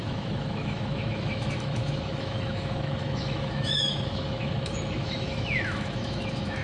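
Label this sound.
traffic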